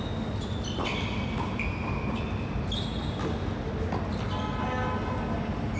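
Doubles tennis rally on a hard court: racquets striking the ball several times, with the ball bouncing and high shoe squeaks on the court in between.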